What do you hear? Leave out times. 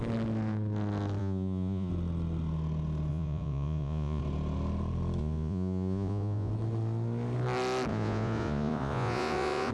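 Norton Manx single-cylinder racing motorcycle engine pulling hard at high revs, with short breaks in the note at gear changes.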